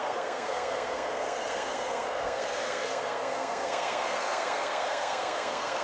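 Blow dryer running steadily, a constant whoosh of air while a cat's coat is dried.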